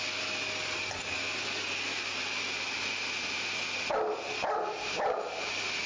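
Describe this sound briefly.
Vacuum cleaner running with a steady whine while a Bordeaux mastiff barks at its tube.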